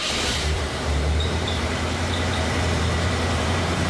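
1972 Mercury Comet's carbureted small-block Ford 302 V8 catching on a cold start with its choke on, then idling steadily right away.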